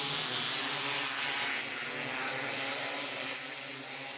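A pack of 270 micro sprint cars racing past on a dirt track, engines running at high revs. The sound is loudest at the start and slowly fades as the cars move away.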